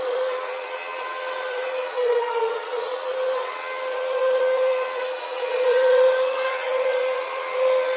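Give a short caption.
Compact trim router running at high speed as it is pushed across a log slab to flatten it, a steady high whine that wavers slightly with the load.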